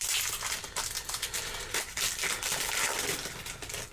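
Crinkling of a trading-card pack wrapper being handled, in irregular crackly bursts.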